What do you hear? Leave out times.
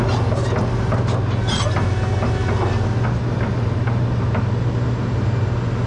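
2006 Komatsu PC800-7 hydraulic excavator's diesel engine running with a steady low drone.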